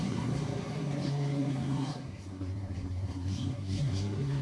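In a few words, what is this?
hum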